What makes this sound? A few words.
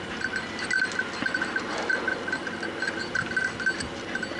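bell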